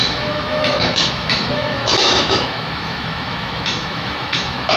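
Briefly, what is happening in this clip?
Hands handling craft paper and a pen: scattered small clicks and taps.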